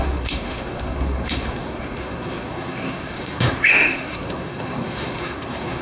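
Palm-leaf strips clicking and rustling as they are bent and pulled through a weave: two sharp clicks about a second apart, then another click and a short high squeak a little past the middle.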